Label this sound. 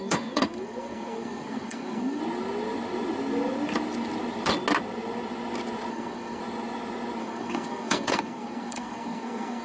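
metal tapping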